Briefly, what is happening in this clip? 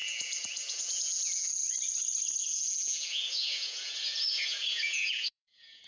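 Dense, continuous chirping and twittering of many small birds.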